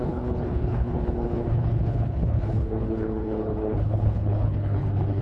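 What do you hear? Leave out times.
2019 Yamaha MT-09's 847 cc inline-three engine running through an Akrapovic carbon full-system exhaust with no dB killer, under way on the road. Its note jumps abruptly in pitch several times with gear changes and holds steady or sags slowly in between.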